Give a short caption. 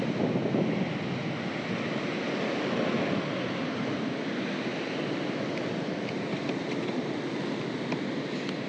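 Steady wind rushing and buffeting on the microphone over choppy water.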